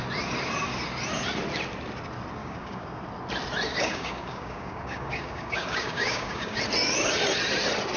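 Electric RC off-road car's motor whining, its pitch rising and falling over and over as the car accelerates and slows. The whine fades for a moment about two seconds in, picks up again, and is loudest near the end.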